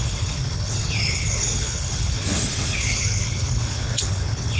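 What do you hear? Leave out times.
Forest background sound.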